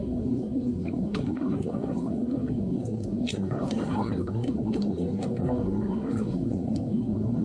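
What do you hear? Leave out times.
Double-bladed kayak paddle strokes.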